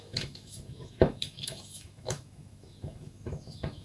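Small metal clicks and scrapes of a CZ 452/455 .22 rimfire rifle bolt's parts being turned and pushed by hand while being worked back into place, with a sharper click about a second in and another about two seconds in.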